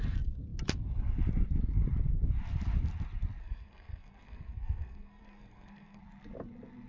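Wind buffeting the microphone in a loud low rumble for the first few seconds, then dying down, with a faint steady low hum coming in near the end.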